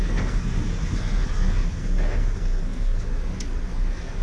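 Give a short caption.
Van driving off, heard from a camera mounted on its outside.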